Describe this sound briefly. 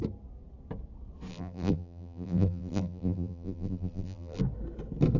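Irregular knocks and clacks, some sharp and loud, as the plastic back cover panel of a twin-tub washing machine is handled and pressed into place.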